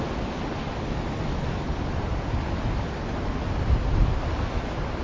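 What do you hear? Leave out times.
Flooded chalk stream rushing and churning white over a drop, a steady even rush of water.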